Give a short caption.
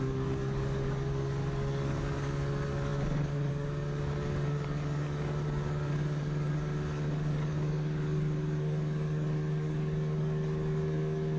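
Quadcopter's electric motors and propellers whining steadily, picked up by the camera mounted on the drone, with rushing air noise.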